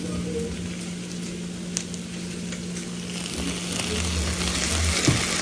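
Chicken breast sizzling on the hot plates of an electric contact grill as Italian dressing is poured over it, with a single light click about two seconds in. The sizzle grows louder from about three and a half seconds on.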